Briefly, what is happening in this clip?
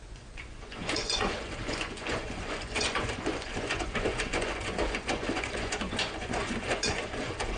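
Bosch front-loading washing machine at work: after a low hum, laundry and water tumble in the turning drum with irregular patters and clicks.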